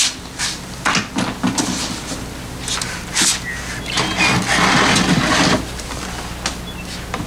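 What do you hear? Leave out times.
Handling and movement noises: a wooden chair being moved and sat on.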